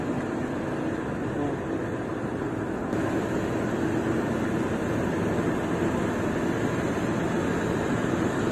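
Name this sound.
car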